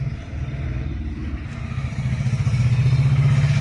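A motor vehicle engine running, a low rumble that grows louder over the second half.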